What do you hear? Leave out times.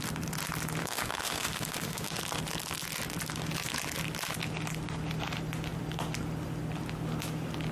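Corgi puppy chewing a soft plush fox toy: an irregular run of crinkling and crunching from the fabric as he gnaws it.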